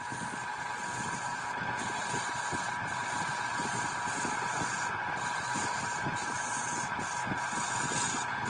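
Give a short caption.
Wood lathe running with a steady whine while a turning tool cuts into a large spinning wooden cylinder, peeling off chips with a rough, scraping hiss. The cutting stops briefly several times.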